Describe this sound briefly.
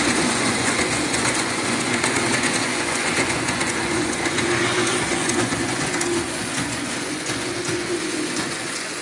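Märklin H0 model V 200 diesel locomotive running on the layout with its express coaches.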